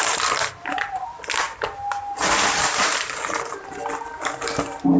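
Plastic snack packet crinkling loudly as it is torn open, then quieter rustling and crinkling as the wrapper is handled over a clear plastic bag of puffed snacks.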